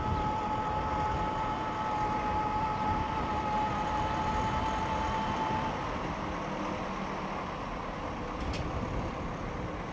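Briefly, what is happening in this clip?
Dillenger Cheetah Explorer folding e-bike's electric motor whining steadily under throttle, over wind and road rumble.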